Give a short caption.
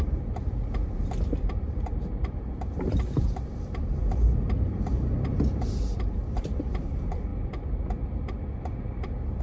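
Car-interior noise in slow stop-and-go traffic: a steady low rumble of engine and road, with scattered short knocks and rattles.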